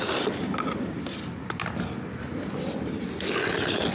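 Metal screw-in tie-out stake being twisted into lawn soil with a wooden dowel through its eye as a lever: faint scraping, with a few light clicks in the first two seconds.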